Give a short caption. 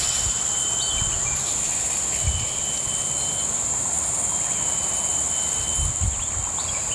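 Steady high-pitched drone of insects in the trees.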